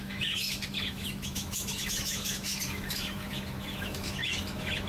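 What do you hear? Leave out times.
A flock of budgerigars chirping and chattering in quick, high calls.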